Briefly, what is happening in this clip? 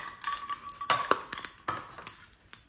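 Ice cubes popped out of a twisted silicone ice cube tray and dropped into a filled drinking glass, knocking and clinking against the glass.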